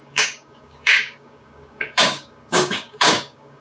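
A run of six short, sharp wet clicks and squishes in quick succession, spaced about half a second apart, with a louder group in the second half.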